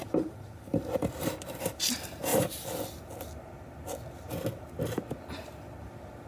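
Close rubbing and scraping with a few sharp taps and knocks, from a hand handling the phone right by its microphone; the handling noise thins out over the last couple of seconds.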